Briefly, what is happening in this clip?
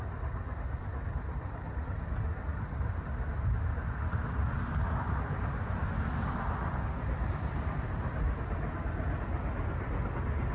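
A train approaching along the line, its running noise growing steadily louder.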